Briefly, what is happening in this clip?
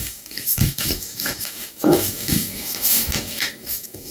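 Sheet of origami paper rustling and crinkling as it is handled and folded by hand, in short irregular crackles with sharper creasing sounds here and there.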